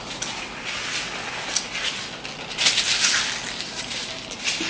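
Close-miked mouth sounds of a person chewing a mouthful of food, with soft wet clicks throughout and a louder hissy noise about three seconds in.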